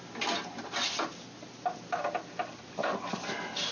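A string of short plastic clicks and knocks, about eight or ten at uneven spacing, as Commodore floppy disk drives are handled at their front panels.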